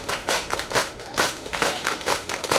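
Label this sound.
clapping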